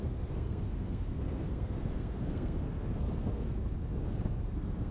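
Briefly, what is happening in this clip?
Wind buffeting the microphone over the rush of open-sea waves: a loud, steady, even noise, heaviest in the low end.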